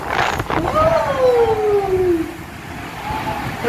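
Storm wind and heavy rain against a high-rise window, a steady rushing noise. A long tone glides downward in pitch from about a second in, and the storm sound is quieter after that.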